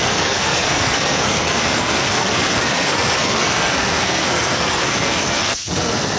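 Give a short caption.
Fiber laser cutting machine cutting stainless steel sheet.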